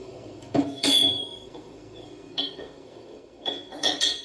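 Steel Mahindra tractor gearbox gears clinking on their shaft as a sliding coupling gear is fitted against the constant mesh gear. Several sharp metallic clinks: the loudest about a second in, with a short ring, one more midway, and a quick run of three near the end.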